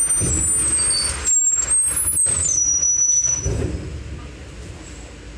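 Trolleybus braking to a halt: a heavy rumble with thin high-pitched whines that step and slide, dying down to a quiet hum about three and a half seconds in as the bus stops.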